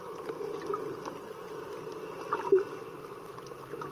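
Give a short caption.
Muffled underwater ambience on a shallow coral reef: a steady low wash of water noise, broken by a few sharp clicks.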